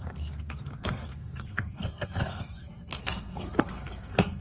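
Cardboard parcel being opened by hand: packing tape peeled and torn, and the box handled and tapped on the table, giving a run of irregular clicks and crackles. The sharpest tap comes a little past two-thirds through.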